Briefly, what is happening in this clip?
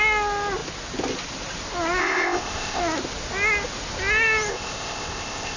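A cat meowing over and over.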